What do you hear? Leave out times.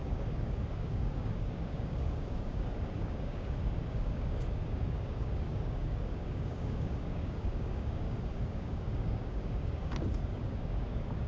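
Steady rush of churning water from the dam's outflow, strongest in the low end, with a faint tick now and then.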